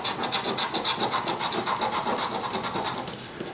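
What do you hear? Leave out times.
A coin scraping the coating off a lottery scratch-off ticket.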